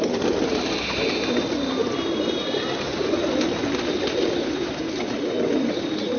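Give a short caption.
A flock of domestic pigeons cooing all together, a steady overlapping low cooing with no pauses, with a few short high chirps over it.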